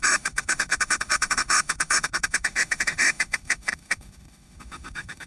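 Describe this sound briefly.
Loud duck quacking.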